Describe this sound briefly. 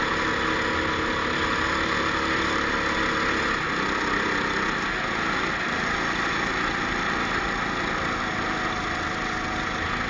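Go-kart engine running at fairly steady high revs while driving on ice, heard from on board the kart.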